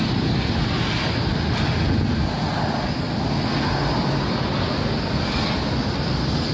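Wind buffeting the microphone: a steady, rumbling rush of noise, heaviest in the low end.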